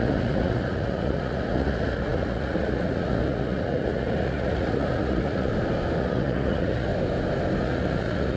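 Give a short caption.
Bajaj Pulsar 200NS single-cylinder motorcycle engine running steadily at cruising speed, mixed with steady wind rush over the microphone.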